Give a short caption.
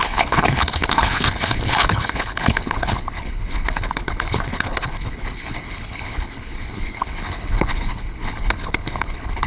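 Mountain bike riding fast over a rough dirt trail: steady tyre and wind noise, broken by frequent sharp clicks and rattles as the bike jolts over bumps.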